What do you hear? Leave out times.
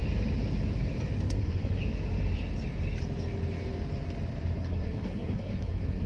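A car's engine and tyres on a wet road, heard from inside the cabin as a steady low rumble, with a faint engine tone that slowly rises and falls.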